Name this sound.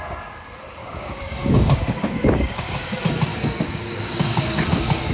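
train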